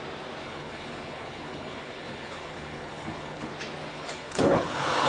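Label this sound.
lathe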